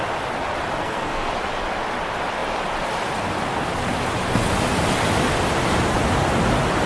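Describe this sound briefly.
Steady outdoor harbour ambience: an even wash of wind and sea noise.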